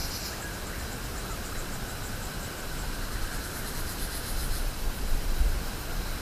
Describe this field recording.
Pedernales: My favorite primitive camping spot and site of MANY good times. Wind, leaves, cicadas, frogs, Whippoorwills. other bugs.. Tascam DR100 MK-2 internal cardiods